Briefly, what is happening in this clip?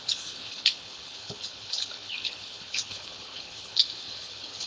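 Eating sounds of hand-eaten rice and curry.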